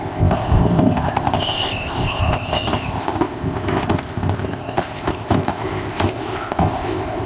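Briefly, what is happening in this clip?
Fireworks display: aerial shells bursting with about a dozen sharp bangs over a continuous rumble.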